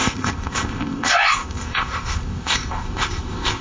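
A foam grip cover being pushed and twisted onto a soapy motorcycle throttle grip: soft rubbing and scuffing, with one short wavering squeak a little over a second in as the foam drags on the grip.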